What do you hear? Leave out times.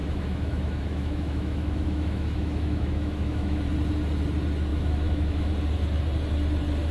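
Steady low machinery hum with a few held tones.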